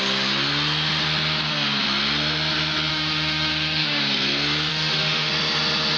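Yamaha Mio J scooter's single-cylinder engine running, its revs rising and falling, with brief dips about two seconds in and again just past four seconds. It is running after the fuel pump IC has been replaced, with fuel pressure back at normal.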